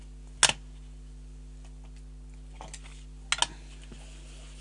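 Short, sharp clicks of craft supplies being handled while a dark blue colour is picked up: one loud click about half a second in, a faint tick near three seconds, then two quick clicks just after three and a half seconds, over a steady low hum.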